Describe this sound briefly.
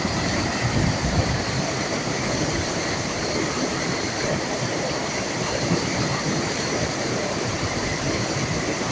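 Mountain stream rushing over boulders in a small cascade: a steady, even rush of white water.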